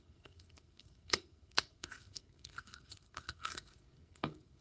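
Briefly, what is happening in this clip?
Glossy slime being squeezed and pressed by hand, making irregular sticky clicks and small crackling pops, with a couple of quieter pauses.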